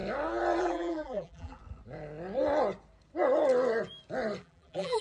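German shepherd dog vocalizing in about five drawn-out calls that rise and fall in pitch, the first and longest lasting about a second and a half, then shorter ones in quick succession.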